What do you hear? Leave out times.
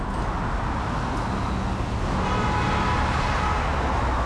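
City street traffic.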